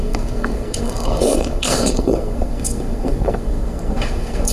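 Close-up mouth sounds of eating a shrimp dipped in sauce: wet biting and chewing with small smacks, the loudest cluster about one and a half to two and a half seconds in.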